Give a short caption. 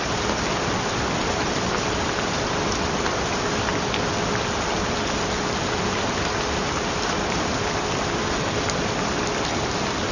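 Steady rain.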